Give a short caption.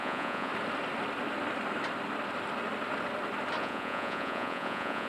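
Steady rushing noise of a small aluminium boat underway: the outboard motor running and water streaming along the hull.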